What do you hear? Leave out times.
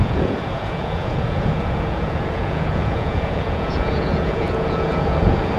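Jet aircraft engines running, a steady rumble with a faint high whine.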